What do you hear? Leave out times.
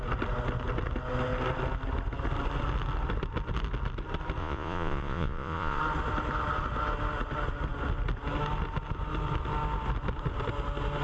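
Racing kart engine heard onboard at race pace, its pitch climbing along the straights and falling away into the corners several times, with other karts running just ahead.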